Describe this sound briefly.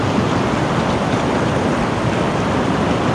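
Hill stream rushing steadily, an even wash of water noise.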